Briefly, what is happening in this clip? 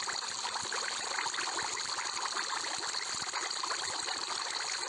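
Aquarium air bubbles rising from an air stone, a steady, even bubbling and trickling of water.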